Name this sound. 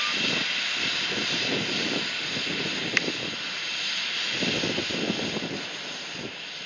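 tractor engine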